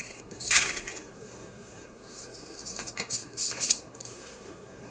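Rustling of artificial marigold garlands being handled and spread out, in a few short bursts, the loudest about a second in.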